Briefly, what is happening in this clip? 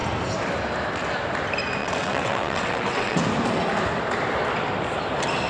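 Badminton doubles play in a large hall: sharp racket strikes on the shuttlecock and short squeaks of court shoes, over a steady hubbub of voices and play from neighbouring courts.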